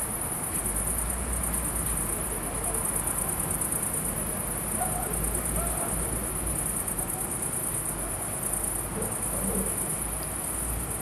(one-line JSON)
{"title": "Poznan, balcony - rarefied night air", "date": "2014-08-10 00:33:00", "description": "alarm going on and off and echoing off the vast apartment buildings around. conversation and laughs of a juvenile group among the trees. a carpet of crickets on a field in front of me. not too much traffic, sounds spreads effectively and repeats with a nice short delay. summer night - at it's peak.", "latitude": "52.46", "longitude": "16.90", "timezone": "Europe/Warsaw"}